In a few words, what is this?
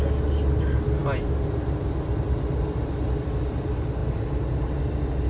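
car interior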